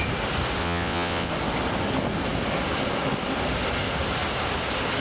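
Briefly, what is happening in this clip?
Freight train of railway tank wagons rolling past close by.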